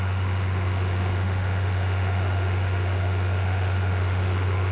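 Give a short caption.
Heavy diesel engine of earthmoving machinery running steadily at an even speed, its deep low tone the loudest part.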